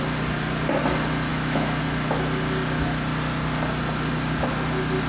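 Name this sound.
motor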